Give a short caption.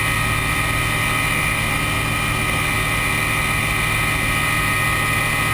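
Ultralight trike's engine and propeller running steadily in cruise flight: a constant drone with a steady high whine, under a rush of wind.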